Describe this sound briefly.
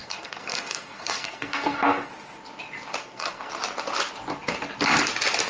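Crinkling and crackling of foil-lined spice sachets being handled and opened.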